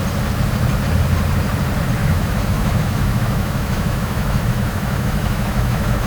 Colchester, Essex, UK - Colchester depot during the day
Military depot in Colchester